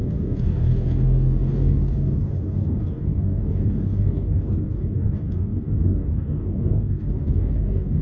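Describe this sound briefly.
Car driving along a road: steady engine and tyre rumble, with the engine hum swelling and easing a few times.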